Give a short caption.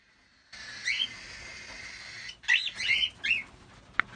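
Young cockatiel, just out of the nest, giving short rising chirps.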